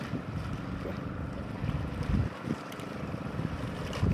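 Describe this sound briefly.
Wind buffeting the microphone over a low steady hum, with several dull thumps along the way.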